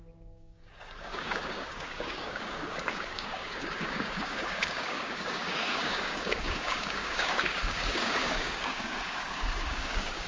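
Small waves lapping gently at the lake shore, a steady watery wash with light splashes that fades in about a second in.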